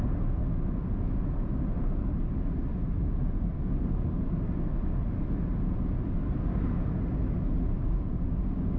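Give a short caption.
A car driving at steady speed, heard from inside the cabin: a constant low rumble of engine and tyre noise on the asphalt.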